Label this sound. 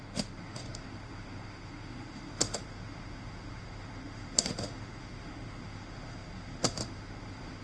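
night light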